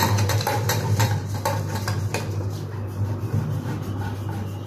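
Light clicking and scraping of a sink drain fitting being turned by hand in a ceramic basin as its thread is caught gently without tightening. The clicks come thick at first and thin out after about two seconds, over a steady low hum.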